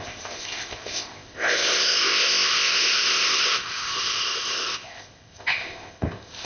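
Aerosol whipped-cream can spraying cream: a steady hiss lasting about three seconds, strong at first and weaker for its last second.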